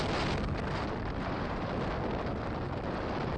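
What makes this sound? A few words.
wind noise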